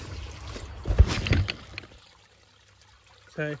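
Handling noise as a camera is picked up and set down: rustling and a few low bumps about a second in, over the trickle of a small pond fountain, then much quieter from about two seconds in.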